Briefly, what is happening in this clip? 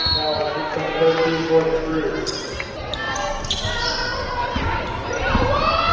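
Women's basketball game sound in an arena: a basketball bouncing on the hardwood court amid players' and bench voices calling out.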